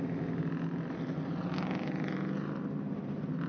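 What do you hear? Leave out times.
Several Stadium Super Trucks' V8 race engines running at speed, revving up and down as they shift and pass. The sound dips briefly.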